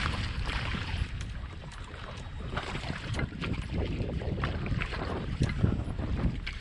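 Wind buffeting the microphone and water sloshing against a kayak's hull, with scattered short splashes and ticks.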